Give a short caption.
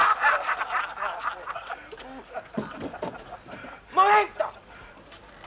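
Indistinct voices speaking in short, broken snatches.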